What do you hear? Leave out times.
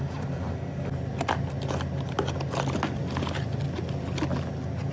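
Plastic toy cars and their cardboard box being handled: scattered taps, clicks and scrapes over a steady low hum.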